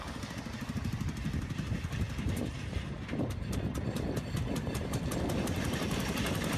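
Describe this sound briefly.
Rail speeder's small gasoline engine running as the motorcar rolls along the track and passes close by.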